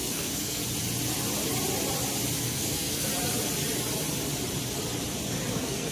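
Steady noise of factory production-line machinery: an even hiss with a low hum underneath, cutting in suddenly just after the start.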